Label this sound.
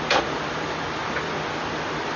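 miter saw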